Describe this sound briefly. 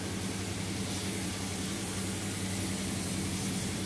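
Compressed-air spray gun hissing steadily as yellow paint is sprayed onto a tractor wheel, pausing briefly several times. A steady low hum runs underneath.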